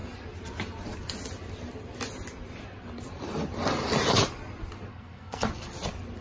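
Bubble wrap and plastic packaging rustling and crinkling as they are handled, with a louder crinkling spell about three and a half seconds in. A sharp knock follows, then a dull thump right at the end.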